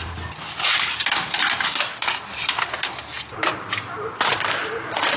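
Scattered light clicks and knocks of folding camping furniture being handled: a wooden folding shelf being set in place, then a black plastic folding frame being picked up and turned over.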